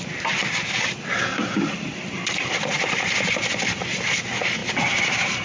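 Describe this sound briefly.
Small detailing brush scrubbing a foamy alloy wheel coated in wheel cleaner: an irregular run of short, scratchy strokes.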